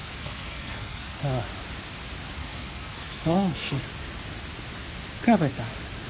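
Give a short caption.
Steady hiss of rain falling during a downpour.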